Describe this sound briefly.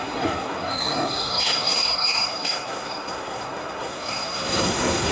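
Fukui Railway Type 200 electric railcar running, heard from inside the car: a steady rumble with scattered clicks over the rail joints. Thin, high-pitched wheel squeals rise several times.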